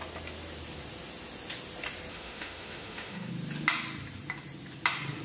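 Sharp metallic clicks with a brief ring, coming evenly about every half second and growing louder about three seconds in, over a low hum, from tool work under a car.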